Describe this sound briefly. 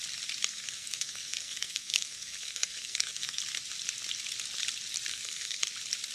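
Rain falling into a puddle: a steady, thin hiss of countless small drops striking water, dense with fine ticks.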